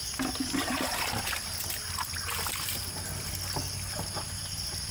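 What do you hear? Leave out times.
Hand-washing a motorcycle: water dipped with a plastic pitcher from a basin and splashed under the frame, with light sloshing, trickling and scattered knocks and clicks.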